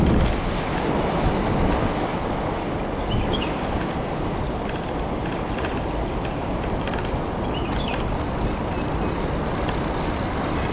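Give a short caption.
Steady rumble of a bicycle's tyres rolling over brick paving.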